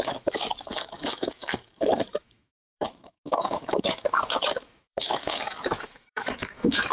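A foil trading-card pack wrapper being torn open and crinkled by hand, crackling in several bursts with short pauses between them.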